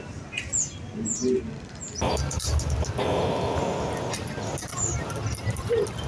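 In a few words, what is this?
birds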